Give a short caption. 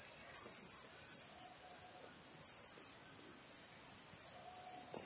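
Blue-crowned hanging parrots (serindit) calling.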